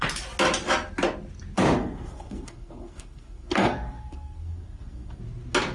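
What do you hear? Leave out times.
Clicks, rattles and knocks of hard plastic as a washing machine's soap drawer is worked off its snap fastenings.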